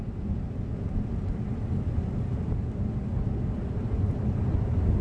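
Steady low roar of a large EF5 wedge tornado.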